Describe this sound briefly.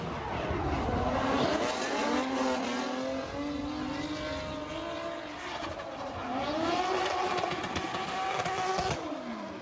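Turbocharged Toyota 2JZ inline-six in a drift BMW E36, its revs climbing and dropping again and again as the car slides, with the rear tyres squealing.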